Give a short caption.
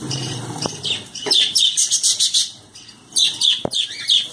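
Budgerigars chirping and chattering: many short, high chirps in quick succession.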